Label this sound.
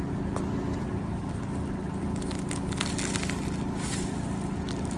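slime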